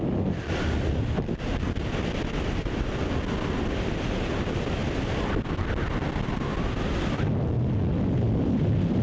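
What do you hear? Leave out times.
Freefall wind rushing over a head-mounted camera's microphone: loud, steady, rough rush of air, its hiss dulling briefly a couple of times as the body position shifts.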